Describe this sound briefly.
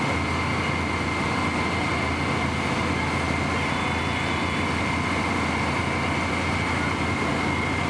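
Hot-water ice-drilling machinery running steadily: a continuous engine-like drone with a low hum and a thin, high, steady whine.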